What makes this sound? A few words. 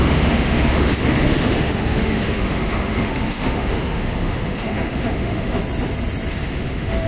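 freight train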